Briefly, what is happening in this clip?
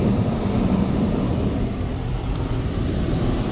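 Car wash dryer blowers, a Superior Hurricane dryer system refitted with Dryer Pros blowers with silencer hats, running loudly as a steady rush of air over a low motor hum, heard from inside the car.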